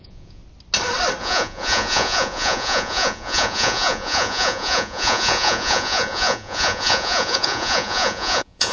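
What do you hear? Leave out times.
A 12-valve Cummins 5.9 L inline-six diesel on an engine stand, cranked by its starter without firing: a slow, rhythmic chugging.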